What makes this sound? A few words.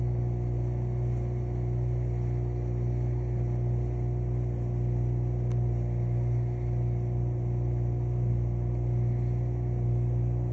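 motorboat engine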